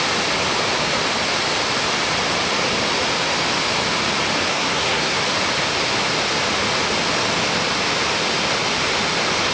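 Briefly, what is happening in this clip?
Straight-drop waterfall pouring steadily into its plunge pool: a constant, even rushing hiss of falling water.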